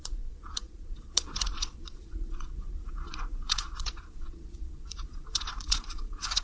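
Close-miked chewing of shelled Chinese hickory nut (small walnut) kernels: irregular crisp crunches, several a second at times.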